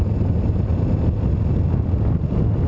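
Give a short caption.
A motorcycle riding at low speed: its engine running steadily under a constant rush of wind noise on an uncased handlebar-mounted action camera's microphone.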